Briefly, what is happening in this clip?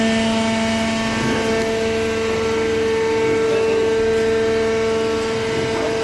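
Hydraulic baler's electric motor and hydraulic pump running, a steady pitched hum with a clear set of overtones that holds without change.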